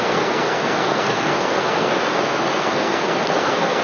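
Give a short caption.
Small waterfall pouring in thin strands down a mossy rock face and splashing onto the rocks below: a steady, even rush of falling water.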